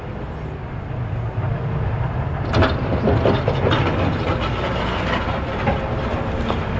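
Wheel loader plowing snow: its diesel engine runs steadily, and about three seconds in a loud rattling, scraping clatter of steel on the frozen surface sets in and keeps going.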